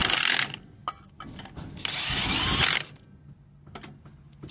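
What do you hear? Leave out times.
DeWalt cordless impact wrench hammering lug nuts down on a trailer wheel in three bursts.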